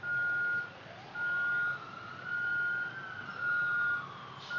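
A vehicle's reversing alarm beeping steadily, about one long beep a second, with a siren wailing slowly up and then down behind it.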